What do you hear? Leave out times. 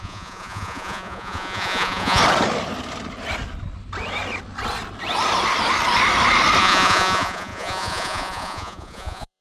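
ARRMA Mojave radio-controlled desert truck being driven hard through sand: its electric motor whines up and down in pitch with the throttle over the hiss of tyres churning and throwing sand. It swells and fades as it passes close.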